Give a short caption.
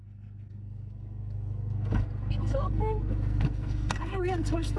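A Volkswagen car's engine running, heard inside the cabin as a steady low hum.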